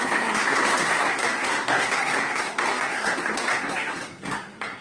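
Audience applauding, a dense patter of many hands clapping that thins to a few last scattered claps near the end.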